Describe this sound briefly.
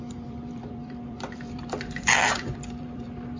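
Small plastic surprise packet being handled and opened.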